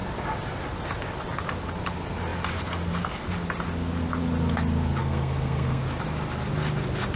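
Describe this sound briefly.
Paper being handled and pressed onto a journal page: faint rustles and small scattered ticks.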